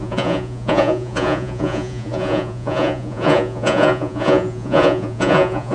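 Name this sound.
ratchet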